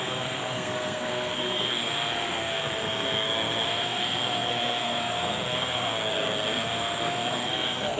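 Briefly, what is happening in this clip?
Two-stroke chainsaw running at high throttle while cutting into the trunk of a bendo tree, its engine note wavering under the load of the cut.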